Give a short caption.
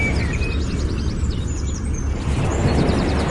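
Outdoor ambience.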